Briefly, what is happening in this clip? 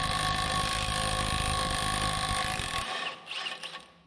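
Milwaukee M18 Fuel high-torque cordless impact wrench hammering on the bolt of a stump grinder cutter-wheel tooth, loosening it to take the tooth off. It runs in two bursts.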